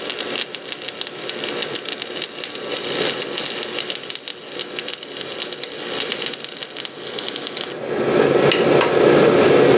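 Electric arc welding: the dense, irregular crackle and sizzle of a welding arc laying a bead to join a steel bar to a layered steel billet, for about eight seconds. It then gives way to a steady low roar.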